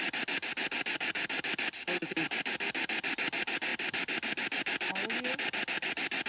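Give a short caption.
Ghost box (spirit box) sweeping through radio stations, played through a small speaker: a steady hiss of static chopped into rapid, even pulses.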